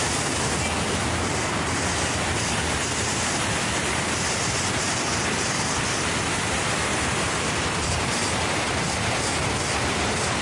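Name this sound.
weir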